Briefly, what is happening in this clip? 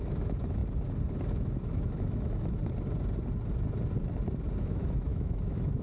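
Motorcycle engine running steadily at riding speed on a dirt road, with wind rushing over the microphone as a dense low rumble.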